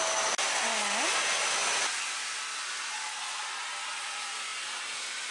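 Dyson Cinetic DC78 canister vacuum running, just switched on: a loud, steady rushing whine. About two seconds in it drops to a quieter, even hiss with a faint hum.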